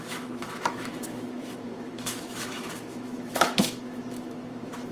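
Paper and cardstock being handled on a tabletop: a few light taps and rustles as the sheets are laid down and pressed, the loudest about three and a half seconds in, over a faint steady hum.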